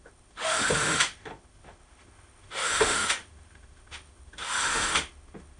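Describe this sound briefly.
Power drill with a twist bit drilling holes through the bottom of a plastic storage bin.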